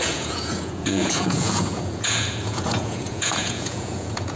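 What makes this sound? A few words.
knocks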